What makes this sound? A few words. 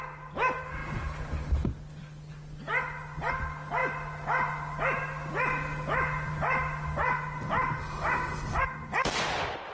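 dog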